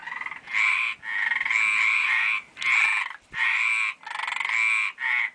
VGR; Frosch im Wassergraben - Gomera; VGR; Feld
Froschkonzert im Wassergraben